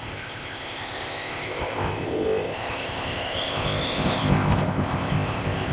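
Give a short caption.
Wind and wet-road noise of a BMW K1200GT motorcycle riding in heavy rain.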